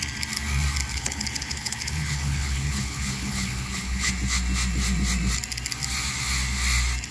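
Flex shaft rotary tool running steadily, its Scotch-Brite polishing wheel brushing lightly over a silver piece: a low motor hum under a faint scratchy hiss. The wheel is taking off the blackened layer and leaving a satin finish.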